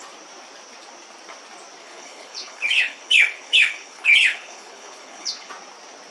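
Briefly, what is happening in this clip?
A bird calling.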